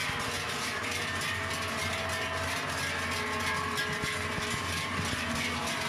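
Many large cowbells on a passing herd of cows clanging and ringing together in a dense, continuous jangle.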